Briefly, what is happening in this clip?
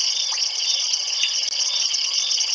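A night-time chorus of crickets and other insects: a steady, high-pitched trilling with a regular pulse running through it.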